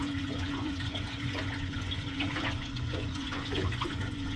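Water washing and sloshing around a boat's hull at sea, over a constant low hum, with a few faint small clicks.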